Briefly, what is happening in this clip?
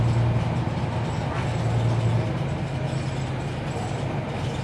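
Cummins ISL9 diesel engine of a NABI 40-foot transit bus running under way, heard from on board.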